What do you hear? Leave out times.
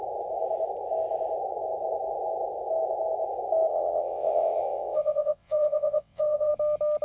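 Morse code (CW) on a ham radio transceiver: keyed beeping tones of received stations in a narrow band of receiver hiss.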